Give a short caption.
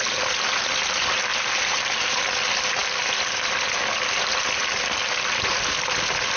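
A pan of hot buffalo sauce (hot sauce with butter melting in it) hissing softly on the stove, with a few light knocks.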